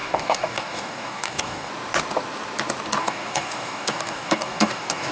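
Keys being typed on a computer keyboard: irregular single key clicks, a few a second, entering a username and password.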